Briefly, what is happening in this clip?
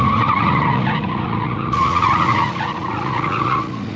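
Slammed 1967 Cadillac doing a burnout and slide: the engine revs hard, rising and falling, while the rear tires squeal on asphalt.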